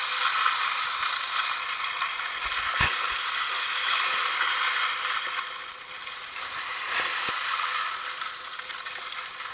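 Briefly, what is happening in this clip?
A skier sliding down a groomed snow run, the snow scraping and hissing under the skis in swells that rise and fall.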